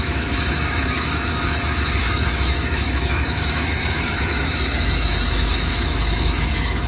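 Steady machine noise of a Caterpillar 320D excavator working a hydraulic breaker hammer on quarry rock, heard through a screen's speaker.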